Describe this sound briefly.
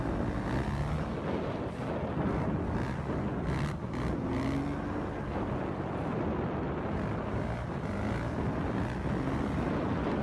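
Dirt bike engine running under throttle while the bike is held up on its back wheel, its note rising and falling as the rider works the throttle, mixed with wind noise on the microphone.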